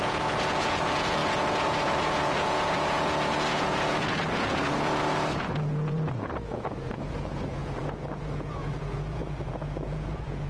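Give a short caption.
Speedboat's exposed V8 inboard engine running hard, with wind across the microphone.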